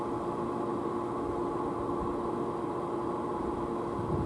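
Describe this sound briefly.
Stadler FLIRT electric multiple unit (PKP Intercity ED160) approaching slowly on snow-covered track: a steady electrical hum with a few held tones over a light hiss.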